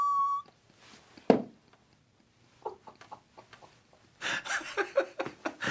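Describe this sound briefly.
Men laughing, in breathy stifled bursts.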